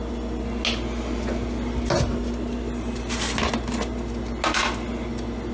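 Plastic kitchen containers handled on a wooden counter: a squeeze bottle closed and set down, and a container lid taken off. These come as four short clacks about a second apart, over a steady low hum.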